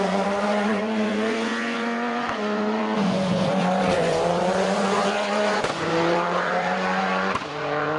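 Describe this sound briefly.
Racing car engines at full throttle, one car after another, each revving high and dropping in pitch at every upshift as it accelerates up the hill-climb course. The first is an open sports-prototype racing car.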